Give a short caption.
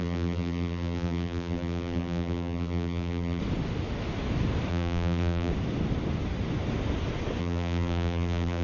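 Kaieteur Falls, a 741-foot single-drop waterfall, rushing at close range: a deep, steady roar of falling water, heaviest in the low end.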